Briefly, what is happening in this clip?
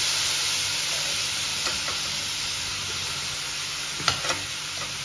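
Thickened milk sizzling on hot caramel in a non-stick kadai as a steel ladle stirs it, the hiss slowly dying down.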